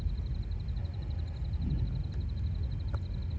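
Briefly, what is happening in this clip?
Empty grain hopper wagons rolling past on the track with a steady low rumble.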